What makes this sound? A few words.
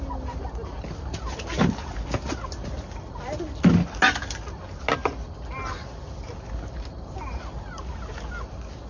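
dishes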